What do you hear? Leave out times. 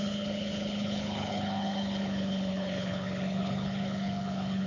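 Old pickup truck's engine doing a burnout.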